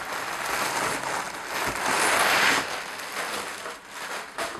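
Clear plastic bag rustling and crinkling as a flat-screen TV is pulled out of it, loudest about halfway through.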